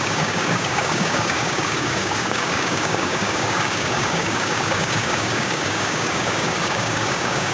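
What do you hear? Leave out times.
Shallow, rocky river rushing over stones.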